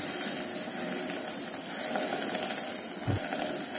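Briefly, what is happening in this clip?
A pot of pork boiling hard on a gas burner.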